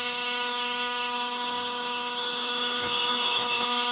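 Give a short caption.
Homemade battery-powered high-voltage inverter with a hand-wound step-up transformer, buzzing loudly while its output arcs at a spark gap, with a high sizzle over the buzz.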